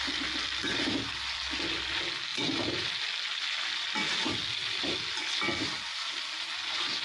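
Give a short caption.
Chili paste, potatoes and quail eggs sizzling as they fry in a wok, with a metal spatula scraping and knocking against the pan as it stirs.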